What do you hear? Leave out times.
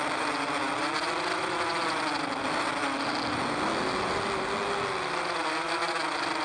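Electric motors and propellers of an FPV tilt drone in flight, heard from on board: a whine whose pitch rises and falls continuously with the throttle.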